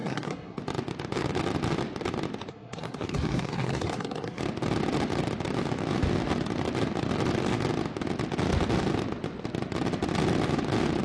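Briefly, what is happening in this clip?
Daytime fireworks barrage: a dense, unbroken stream of bangs and crackling firecracker salutes.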